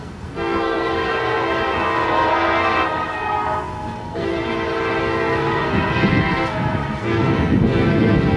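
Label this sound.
train horn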